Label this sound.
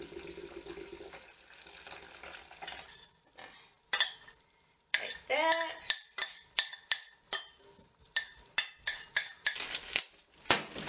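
saucepan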